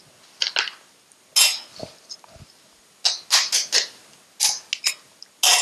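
Raw eggs being tapped on metal and cracked open over a saucepan: a series of short sharp cracks and clicks in several clusters, loudest about a second in and again near the end.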